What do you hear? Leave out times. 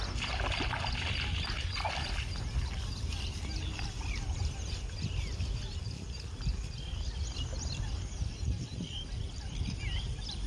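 Feet splashing and sloshing through the shallow water of a flooded paddy field, over a steady low rumble.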